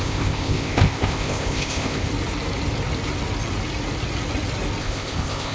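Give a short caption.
Steady running drone of bakery machinery, with a few faint knocks now and then.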